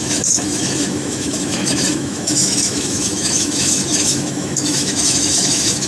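A utensil stirring and scraping flour and oil around a stainless steel pot, with irregular metallic scrapes every second or two: flour being toasted in oil for Turkish flour halva (un helvası).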